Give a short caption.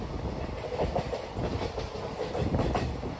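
Moving Intercity Express passenger train heard from the open coach side, its wheels rolling and clattering over rail joints and points.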